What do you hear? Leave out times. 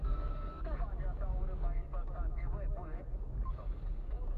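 Car interior while driving slowly over a rough, potholed dirt road: a steady low rumble of engine and road noise, with indistinct voices over it.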